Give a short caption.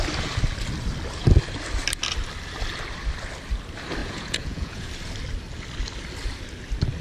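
Wind buffeting the microphone over small waves lapping at the shore.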